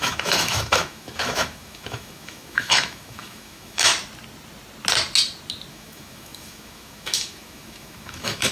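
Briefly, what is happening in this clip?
Close-mic eating of boiled seafood: chewing with short, sharp crunches and clicks at irregular intervals.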